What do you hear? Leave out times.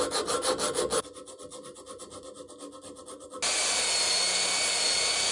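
Hand file rasping over a cast aluminium handle held in a vise.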